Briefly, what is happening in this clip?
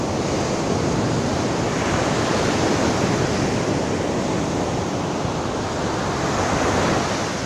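Sea surf breaking and washing up a sandy beach.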